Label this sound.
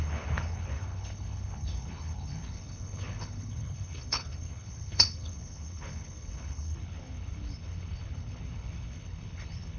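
insects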